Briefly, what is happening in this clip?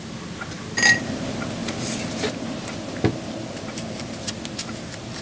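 Small pieces of paper being handled, twisted and crinkled by hand, giving soft rustles and scattered light clicks.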